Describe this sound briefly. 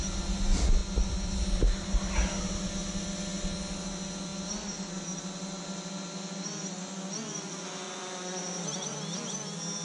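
Quadcopter drone's electric motors and propellers spinning with a steady, insect-like buzzing whine.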